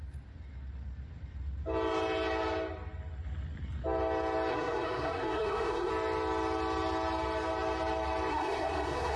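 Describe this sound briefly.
Freight train's diesel locomotive air horn sounding the grade-crossing signal: two long blasts, a short one and a final long blast, each a chord of several tones.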